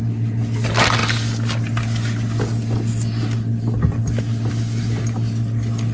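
Gloved hands pressing and turning a chicken breast in a glass bowl of flour: soft pats, with a brief rustle about a second in and a couple of small knocks later. A steady low hum runs underneath.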